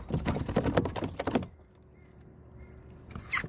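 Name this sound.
kayak hull knocks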